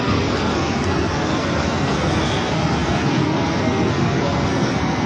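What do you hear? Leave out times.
Steady rumbling city background noise, mixed with wind on the microphone.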